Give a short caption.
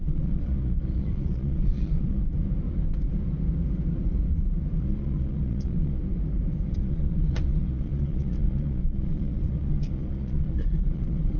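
Airbus A320 cabin noise while taxiing: a steady low rumble of the idling jet engines and the wheels rolling on the taxiway. A few brief sharp ticks sound along the way.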